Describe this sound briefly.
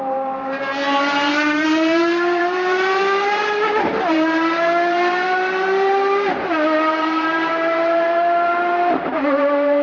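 Ferrari FXX Evoluzione's V12 at full throttle, accelerating hard through the gears: the engine note climbs in pitch and drops sharply at each quick upshift, several times.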